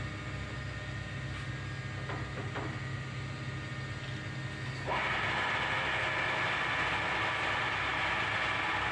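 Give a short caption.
Monarch 610 Hydro Shift lathe's headstock and spindle running at high speed, set to about 1400 RPM, over a steady motor hum. The loud running noise.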